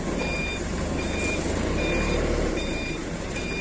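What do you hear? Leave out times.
Forklift's warning beeper sounding a steady series of short, evenly spaced beeps over its running engine.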